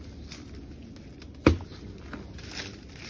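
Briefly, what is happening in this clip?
Long-handled digging tool struck down into soil: three dull thuds.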